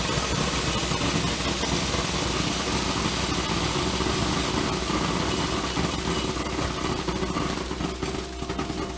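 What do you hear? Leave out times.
Satake EVOLUTION optical colour sorter running full of popcorn: a steady dense rush and patter of kernels streaming down the chutes into the bucket, over a constant machine hum.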